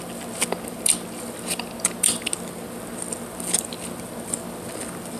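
Mouth sounds of biting into and chewing corn on the cob: scattered soft clicks and smacks, the sharpest about a second in and just past two seconds.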